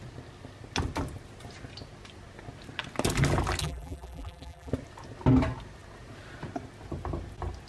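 Chunks of corn on the cob tipped from a bowl into a pan of hot water, splashing about three seconds in, with knocks against the pan. The loudest is a sharp knock about halfway through.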